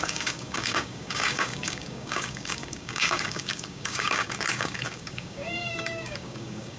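Hands squishing and slapping raw chicken pieces in a spice marinade in a stainless steel bowl, in irregular wet strokes. About five and a half seconds in, a cat meows once.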